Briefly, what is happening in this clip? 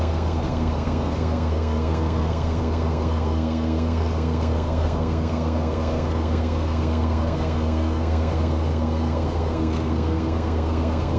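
Steady, loud mechanical hum that does not change: a strong low drone with a few held tones above it.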